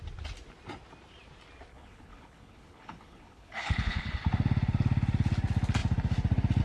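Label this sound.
engine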